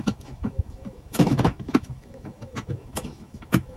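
Hard plastic panels of a storage box being handled and fitted together by hand: scattered clicks and knocks, with a louder clatter about one and a half seconds in and a few single sharp clicks after it.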